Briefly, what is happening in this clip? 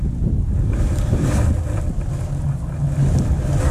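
Wind buffeting the microphone, a loud low rumble that rises and falls with the gusts.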